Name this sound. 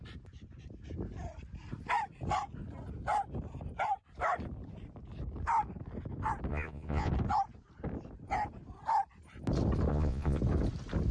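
dog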